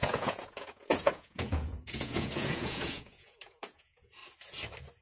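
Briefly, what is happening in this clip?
Rustling and crinkling of trash and debris.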